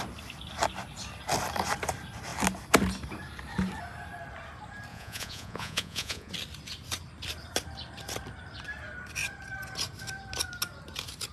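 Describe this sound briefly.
Chickens calling.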